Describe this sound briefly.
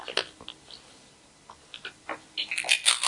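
Paper and clear Scotch tape being handled and pressed onto a printing block.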